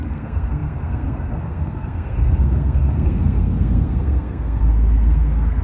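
Pickup truck with a front snowplow driving past close by, its engine giving a steady low rumble that swells a little past halfway and again near the end.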